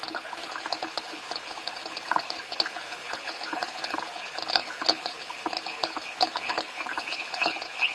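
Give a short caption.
A chorus of frogs calling continuously.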